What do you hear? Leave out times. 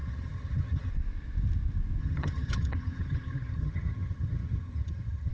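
Chest-mounted GoPro jolted by a runner's footfalls.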